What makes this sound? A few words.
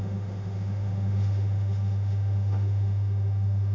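electrical hum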